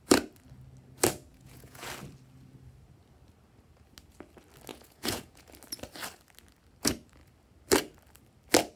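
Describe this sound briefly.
Thick green slime with small beads mixed in being kneaded, pressed and stretched by hand.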